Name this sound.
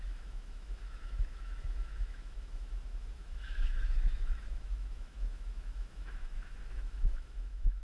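wind noise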